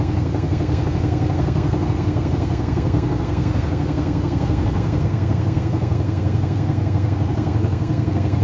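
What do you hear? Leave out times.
A fishing boat's engine running steadily as the boat motors out to sea, with a constant low hum.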